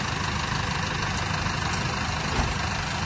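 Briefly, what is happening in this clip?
Flatbed recovery truck's engine idling steadily while the tilt bed holds the car.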